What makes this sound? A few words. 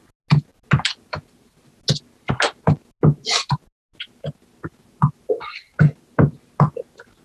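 person exercising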